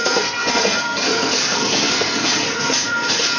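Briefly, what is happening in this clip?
Double-stack container cars rolling past at close range: wheels clattering over the rail joints under a steady high squeal made of several held tones.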